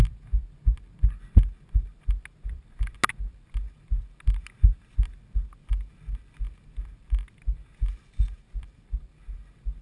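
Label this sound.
footsteps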